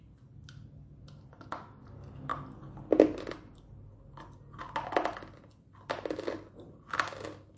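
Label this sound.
slate chewing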